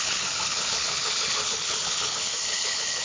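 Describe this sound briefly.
Miniature live-steam locomotive approaching with a steady, quick exhaust beat that grows louder.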